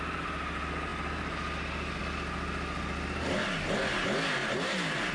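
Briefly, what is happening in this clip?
2014 Yamaha YZF-R1's crossplane inline-four engine idling steadily through its stock exhaust.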